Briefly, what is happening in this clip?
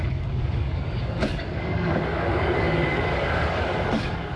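Slow diesel-hauled work train passing over jointed track: a low engine rumble with wheels clacking over the rail joints.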